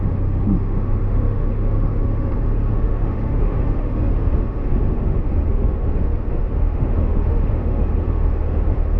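BMW F700GS motorcycle's parallel-twin engine running at a steady cruise, with wind and road noise from riding.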